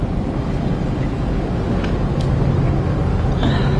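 Strong wind buffeting the microphone: a steady loud rumble, with a faint steady hum underneath in the second half.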